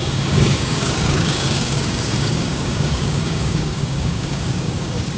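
Steady engine hum and road noise inside a moving sedan's cabin.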